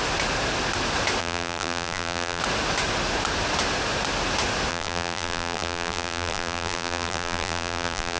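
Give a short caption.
Sperm whale echolocation clicks picked up by a deep-water hydrophone.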